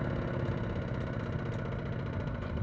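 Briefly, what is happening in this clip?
Single-cylinder diesel engine of a Kubota two-wheel walking tractor running under load in deep mud, its pitch rising and falling as it labours.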